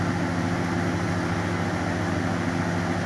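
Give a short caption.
A steady low machine hum that stays even in level and pitch throughout.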